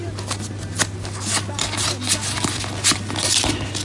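Pokémon trading cards being handled in the hands: soft rustles and a scatter of light clicks and snaps as cards slide and are shuffled, with a few sharper snaps near the end.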